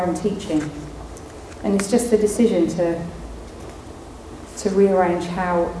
UCL, Garraun, Co. Clare, Ireland - Talking about Roads at the Urban Soundscapes & Critical Citizenship conference, March 2014
You can hear all the banter and talking and setting up at the start, but at about 6 minutes in, there is the joint presentation given by myself and Paul Whitty at the Urban Soundscapes & Critical Citizenship conference, March 2014; we are talking about listening to the street, and how it relates to different sonic practices. Many sounds discussed in the presentation are elsewhere on aporee...